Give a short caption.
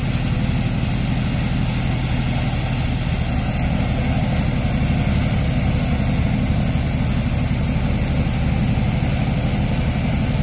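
A motor running steadily.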